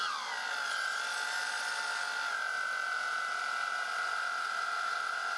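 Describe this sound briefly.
Electric gear pumps, 3D-printed and driven by 775 DC motors, switching on all at once with a high whine.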